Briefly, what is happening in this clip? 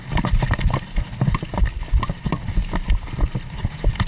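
Mountain bike ridden fast over a dirt forest trail: a constant run of irregular knocks and rattles as it jolts over bumps, over a steady low rumble of tyres and wind.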